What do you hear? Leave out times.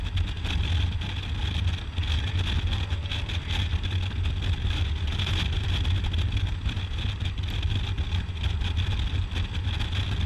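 Harley-Davidson Road Glide's V-twin engine running steadily at cruising speed, with wind rushing past the bike-mounted microphone.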